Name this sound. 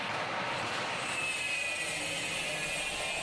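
hammer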